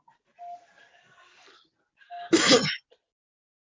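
A single short, loud, breathy burst from a person, about two and a half seconds in, after faint room noise.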